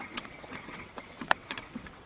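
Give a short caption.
Footsteps on the planks of a wooden jetty.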